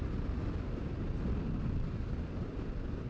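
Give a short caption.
Motorcycle on the move: engine and road noise.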